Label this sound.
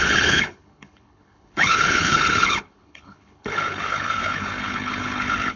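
blender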